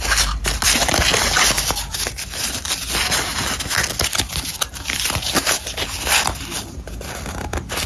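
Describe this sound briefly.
Stack of paper game cards handled and fanned out by hand: cards sliding and rustling against each other, with many small clicks and flicks.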